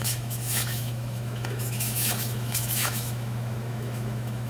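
Trading cards being flipped through by hand: several soft swishes and flicks as the glossy card stock slides card over card, over a steady low hum.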